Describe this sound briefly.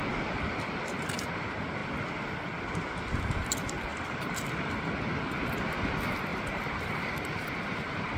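Wind buffeting the microphone in irregular gusts, with a steady rush of sea surf beneath.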